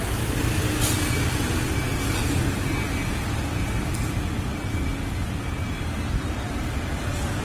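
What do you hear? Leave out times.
Continuous city street traffic, mostly motorbikes and scooters, a steady low rumble of engines.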